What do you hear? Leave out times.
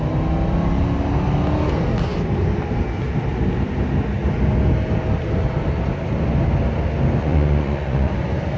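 Ford Crown Victoria's 4.6-litre V8 under hard acceleration, heard from inside the cabin.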